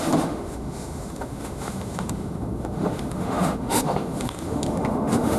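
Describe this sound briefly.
Scrapes, rubbing and scattered clicks from footsteps and handling on a floor strewn with papers and debris.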